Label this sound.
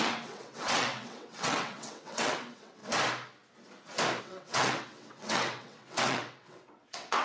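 knock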